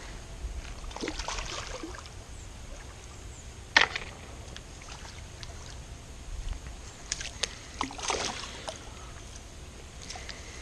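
Water splashing and sloshing as a hooked carp is brought over a landing net and netted at the edge of the pond, in irregular bursts with one sharp slap about three and a half seconds in. A low wind rumble on the microphone runs underneath.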